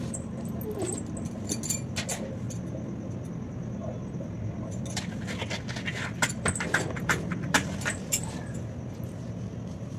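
Scattered light clinks and taps as small puja items are handled, a few at first and then a quick cluster in the middle, over a low steady hum.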